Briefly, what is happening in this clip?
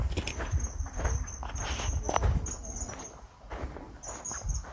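Footsteps on a sandy river bank and through dry grass, with scattered rustles and knocks.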